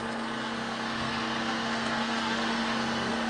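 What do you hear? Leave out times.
Motorboat engine running as the boat approaches, growing louder.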